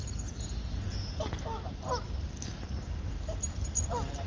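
Canada geese honking in short runs of two or three calls, about one and a half seconds in and again near the end: alarm or territorial calls at a dog that has been swimming in their water.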